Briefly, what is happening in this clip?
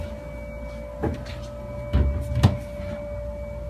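Wooden kitchen cabinet doors being opened and shut: a few light knocks.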